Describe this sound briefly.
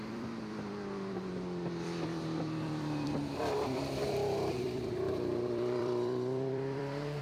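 Several motorcycles, sport bikes and a touring bike, passing one after another, their engines revving up and dropping in pitch again as they ride through the bend. The engine note changes abruptly a few times between passes.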